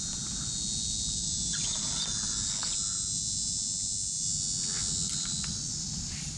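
Steady, high-pitched buzzing of insects, several tones held together and loudest in the middle, over a constant low rumble, with a few faint clicks.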